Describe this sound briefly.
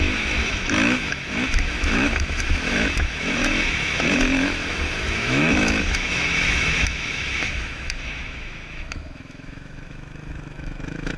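Dirt bike engine heard from a helmet-mounted camera while riding over rough ground, its pitch rising and falling again and again with the throttle, with a steady rushing hiss and frequent sharp knocks.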